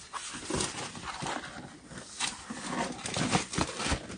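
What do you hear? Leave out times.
Hands handling and turning a cardboard shoebox.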